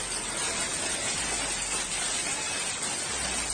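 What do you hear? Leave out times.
Heavy storm rain pouring down: a loud, dense, steady hiss.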